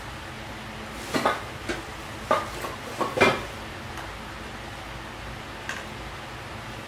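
Dishes and pots clinking and clattering as they are handled, in a quick run of knocks through the middle of the clip and one faint knock later, over a steady low hiss.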